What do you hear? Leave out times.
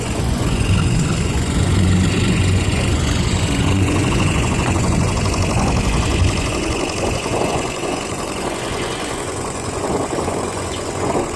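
Microcosm R06 miniature Stirling engine running steadily: a fast, even mechanical whir made of rapid ticks.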